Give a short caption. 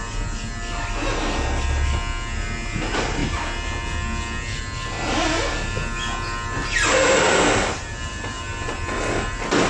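Cut-throat razor scraping across a lathered, shaven scalp in short strokes.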